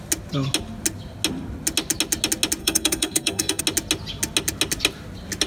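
Motorcycle horn relay clicking: a few single clicks, then a quick even run of about seven or eight clicks a second. The horn itself makes no sound, because the relay switches but current does not reach the horn. The owner suspects a damaged, broken or corroded wire between relay and horn.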